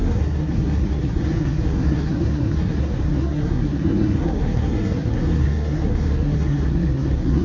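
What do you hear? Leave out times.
ATV (quad bike) engine running steadily as it rides a dirt trail, heard close up from on board.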